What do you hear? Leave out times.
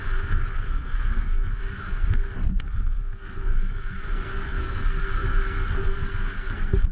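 Mountain bike ridden fast down a rough dirt forest trail, heard from a helmet-mounted camera: loud continuous rumble of wind buffeting and tyres and frame rattling over the ground, with a steady hum and a hiss that swells and fades.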